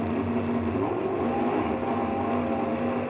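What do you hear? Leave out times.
Superstock speedway car's V8 engine heard from inside the cockpit, running at a fast idle with small throttle blips.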